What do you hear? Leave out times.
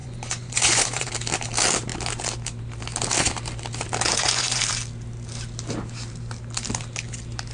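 Foil trading-card pack wrappers (2015 Panini Prizm Football) crinkling and tearing as they are handled and opened, among small clicks and taps.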